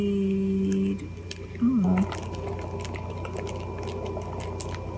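A drawn-out spoken word and a short voiced sound, then faint scattered taps and clicks of a small cosmetics box being turned over in the fingers.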